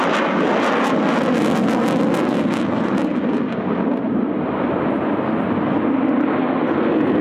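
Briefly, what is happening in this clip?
Mikoyan MiG-29's twin Klimov RD-33 turbofans running with afterburners lit through a display manoeuvre.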